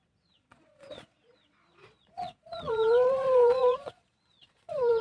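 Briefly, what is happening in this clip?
Chickens calling.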